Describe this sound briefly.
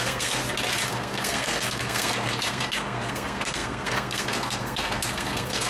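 Cream sauce simmering in a stainless steel pan: irregular quick popping and spitting of bubbles, over a steady low hum.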